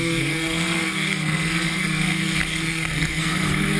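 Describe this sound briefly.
Car engine heard from inside the cabin, its revs rising and falling over and over with the throttle, with two quick drops in revs late on.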